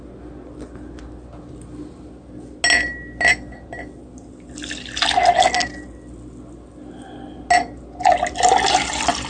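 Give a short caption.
Frothy blended juice poured from a glass jug into a drinking glass in two spells.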